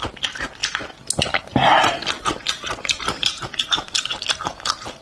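Close-miked wet chewing of a mouthful of food, with many small sharp mouth clicks. It dies away near the end.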